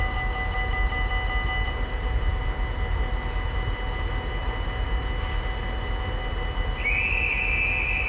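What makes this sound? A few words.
crossing bell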